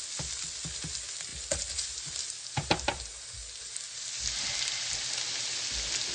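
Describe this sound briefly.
Food sizzling in a frying pan, with scattered clicks, knocks and scrapes of a utensil being stirred against the pan.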